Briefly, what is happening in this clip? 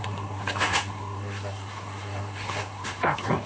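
A few short knocks and clatters of kitchen utensils against a frying pan.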